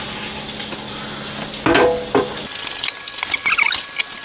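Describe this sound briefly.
Diced potatoes and carrots frying in a pan with a steady sizzle, stirred with a wooden spoon. Loud clattering knocks and scrapes of the spoon and utensils come in a few short bursts.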